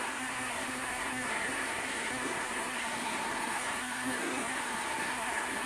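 Running noise of an InterCity train on the move, heard from inside its last carriage: a steady rush of wheels on rails with a constant hum underneath.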